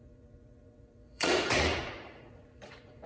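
Compound bow fired with a Nock On Silverback back-tension release: a sharp shot about a second in, with a second thud a third of a second later and a short ringing decay. A few light clicks and rustles of handling follow near the end.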